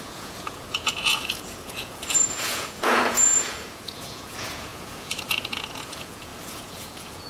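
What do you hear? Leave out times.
Irregular small metallic clicks and taps from hands fitting parts onto a Haldex coupling under the car.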